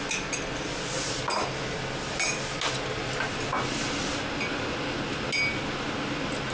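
Kitchen utensils and dishes clinking and knocking against each other while someone works at the counter and sink. There are about half a dozen separate sharp clinks, some with a short ring, and the loudest come about one and a half and two and a half seconds in.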